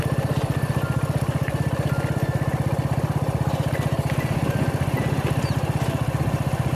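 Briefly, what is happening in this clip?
Motorcycle engine running at a steady speed while riding along a dirt track, a continuous low drone.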